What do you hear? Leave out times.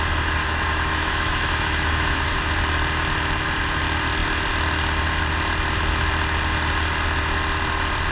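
Honda Super Cub C125's single-cylinder four-stroke engine running at a steady cruising speed, under a constant rush of wind and road noise.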